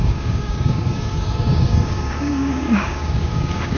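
DJI Mavic Air quadcopter drone hovering high overhead, a faint steady propeller hum, with wind rumbling on the microphone.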